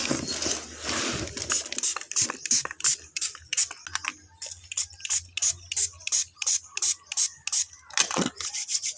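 Spritzes from a small spray bottle onto the palm, then hands rubbing together in quick, repeated swishing strokes.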